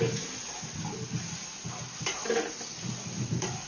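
Food frying in a pan with a steady sizzle, stirred, with a few sharp clinks of a utensil against the pan.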